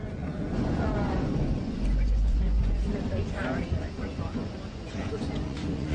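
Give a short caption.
Airliner cabin noise on the ground: a steady low hum of the running engines.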